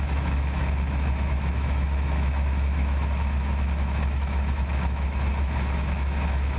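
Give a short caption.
Light aircraft in flight: steady drone of its engine and propeller over a constant rush of wind noise.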